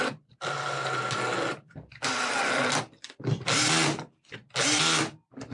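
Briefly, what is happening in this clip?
Makita cordless drill-driver driving screws into linear bearing holders. The motor runs in about eight separate bursts.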